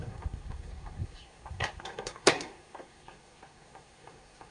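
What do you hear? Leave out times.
Socket ratchet wrench working the bolts of a van seat base. A few knocks and clatters come first.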